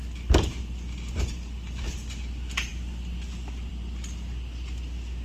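Two dull thumps on a trampoline, about half a second and one and a half seconds in, over a steady low rumble, with a few faint clicks later.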